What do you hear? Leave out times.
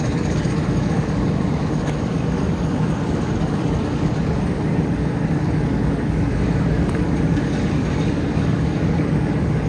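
Steady city background noise with a constant low hum and a few faint ticks.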